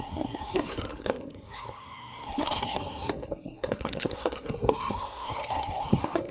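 Many consumer fireworks going off at once: rapid pops, bangs and crackling. A wavering high tone is held for about a second several times.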